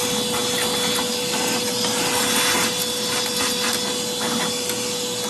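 Vacuum cleaner running steadily with a constant whine, sucking up debris.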